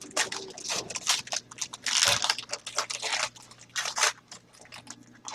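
A trading card pack's wrapper being torn open and crinkled by hand: a run of crackling rustles, loudest about two seconds in.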